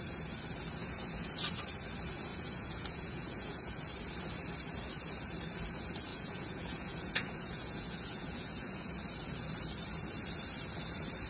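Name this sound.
grill sizzle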